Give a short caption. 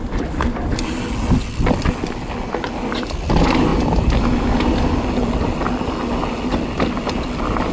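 Mountain bike descending a rough, dry dirt trail: tyres grinding over dirt and rocks, with constant rattles and knocks from the bike as it hits bumps.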